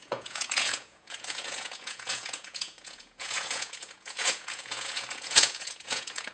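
Clear plastic bag of model-kit sprues crinkling and rustling as it is handled and opened, in irregular bursts, with one sharp click about five and a half seconds in.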